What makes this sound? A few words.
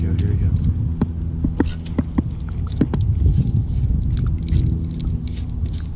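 motor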